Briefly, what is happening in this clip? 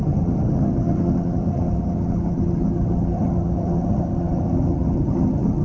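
2013 Dodge Challenger SRT8's 6.4-litre HEMI V8 running at a steady cruise, a low drone whose pitch drifts gently up and down.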